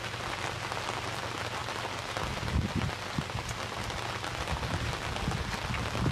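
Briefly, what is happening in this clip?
Steady rain falling on the boat and the water, an even hiss throughout.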